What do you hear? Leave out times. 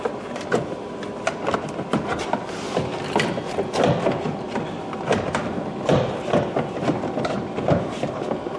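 Irregular plastic clicks and knocks of hands working a car's steering column trim shroud loose from its clips, with a few sharper snaps.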